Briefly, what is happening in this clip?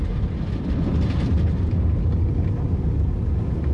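Automatic tunnel car wash heard from inside the car: a steady low rumble with a faint steady hum.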